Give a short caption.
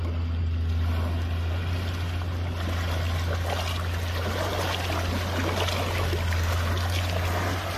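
Asian elephant wading through a shallow river, the water splashing and sloshing around its legs and trunk.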